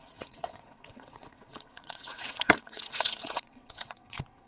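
Plastic shrink-wrap crinkling and tearing as a sealed hockey card box is unwrapped and opened, with a burst of crackling and a sharp snap about halfway through.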